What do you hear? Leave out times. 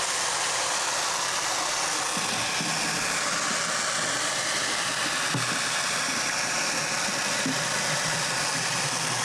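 Water from a garden hose pouring steadily into the plastic tank of a 2-gallon backpack sprayer, filling it.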